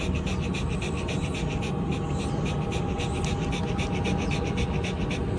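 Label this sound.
dog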